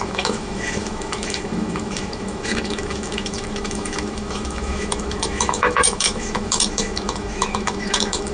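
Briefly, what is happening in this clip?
Close-up eating sounds: chopsticks clicking and scraping against a glass bowl of black bean noodles, mixed with chewing.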